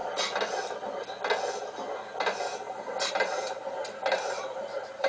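1896 T. Melvin two-horsepower town gas engine running slowly, with a metallic clatter about once a second from its valve gear and exhaust beat.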